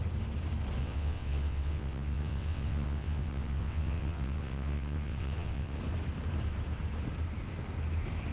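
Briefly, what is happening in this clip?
A car driving at a steady speed, picked up as a constant low rumble of wind buffeting the microphone mixed with tyre and road noise.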